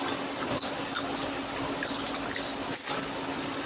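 Wet squishing of fingers mixing rice and mutton curry on a steel plate, with chewing and scattered small clicks, the sharpest about three seconds in. A steady low hum runs underneath.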